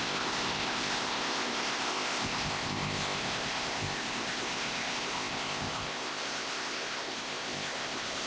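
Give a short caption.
Sea surf breaking and washing onto the shore: a steady, loud rushing of water.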